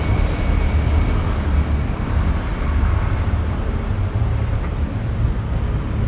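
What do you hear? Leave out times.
Steady city street traffic noise, a continuous rumble and hiss of passing vehicles.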